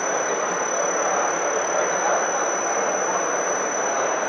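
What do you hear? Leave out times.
Electric marble floor grinder running steadily on stone tiles: an even, unbroken grinding noise with a constant high whine above it.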